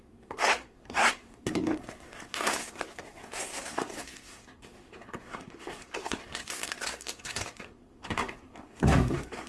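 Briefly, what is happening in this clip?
Topps Tier One baseball boxes being opened by hand: wrapping and foil crinkling and tearing as a blade slits them.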